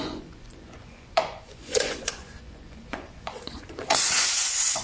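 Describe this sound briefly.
A few light clicks of a tyre inflator's metal air chuck being fitted to a motorcycle's rear tyre valve.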